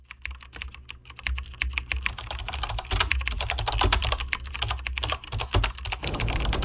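Rapid, irregular clicking like typing on a keyboard, over a steady low rumble; a hissing noise comes in about five and a half seconds in.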